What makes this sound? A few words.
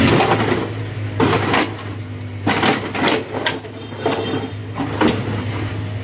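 plastic rustling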